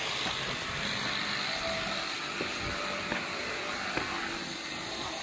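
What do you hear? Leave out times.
Steady hiss of outdoor background noise, with a few faint footsteps on concrete steps.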